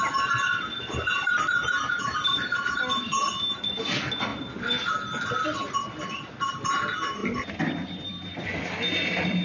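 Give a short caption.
A flock of sheep bleating in a crowded pen, several calls overlapping.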